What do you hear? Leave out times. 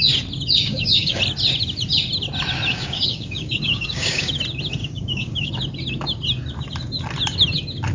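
Young chicks peeping continuously, many short high falling calls overlapping, with a few sharp taps and a low steady hum underneath.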